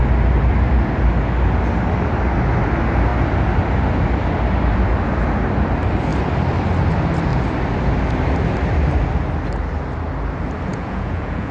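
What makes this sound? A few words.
road traffic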